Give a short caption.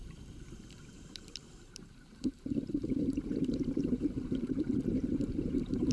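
Scuba regulator exhaust bubbles heard underwater.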